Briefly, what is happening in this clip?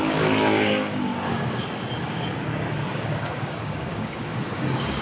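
Steady vehicle traffic noise.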